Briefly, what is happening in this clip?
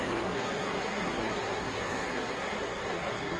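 Twilight Express sleeper train behind an EF81 electric locomotive moving slowly along a covered station platform: steady rumble of wheels on rail and locomotive running noise with a few steady humming tones.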